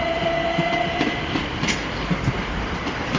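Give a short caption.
Southern electric multiple unit moving through the station.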